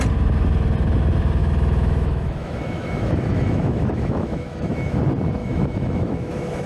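A munitions loader's engine running with a low rumble and one sharp click early on. About two seconds in, the sound changes to quieter flight-line machinery noise with a steady high whine.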